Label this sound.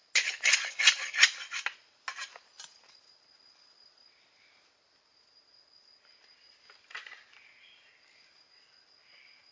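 clatter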